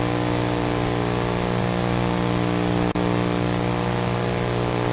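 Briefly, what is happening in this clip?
Steady electrical hum with hiss and a faint thin high whine, the background noise of the microphone and sound system with nothing else sounding.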